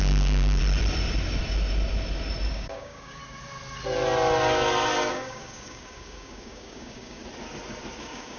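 A BNSF diesel freight train rumbling past close by, loud and low, cutting off abruptly about three seconds in. Then an approaching Pan Am Railways locomotive sounds one horn blast, a chord of about a second and a half, over a quieter rumble.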